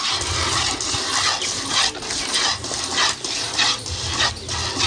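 Jets of milk squirting into a plastic bucket as a cow is milked by hand, a hissing squirt about twice a second in a steady rhythm.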